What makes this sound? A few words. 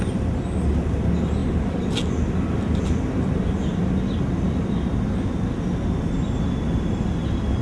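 background noise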